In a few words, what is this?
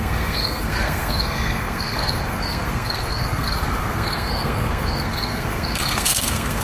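cricket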